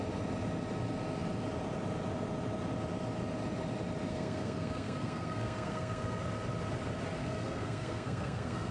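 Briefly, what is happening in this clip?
Bell helicopter's engine and rotor running steadily in flight, heard from inside the cabin: a loud, even drone with a steady high whine over it.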